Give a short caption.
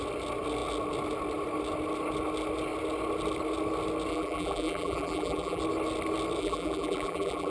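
Wind and tyre noise from a bicycle coasting downhill on an asphalt road, a steady rush with a low hum that rises slowly in pitch.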